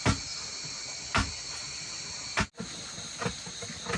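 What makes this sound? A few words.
tool strikes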